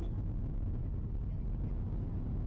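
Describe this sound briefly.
Loud, steady low rumble of a moving vehicle in travel, with its energy concentrated in the lowest notes and no pauses.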